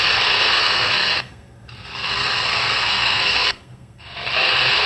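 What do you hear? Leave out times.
CS-106 DSP portable radio hissing with medium-wave static from its speaker.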